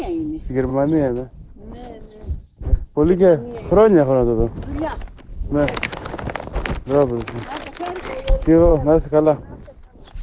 Antigonos, Greece - Talking to an old woman